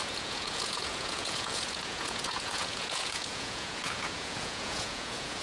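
Light crackling and scattered clicks of a pack of mosquito coils being handled, over a steady background hiss.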